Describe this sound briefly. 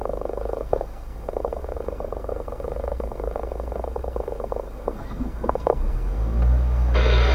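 Car cabin noise picked up by a dashcam as the car moves slowly over a rough dirt road.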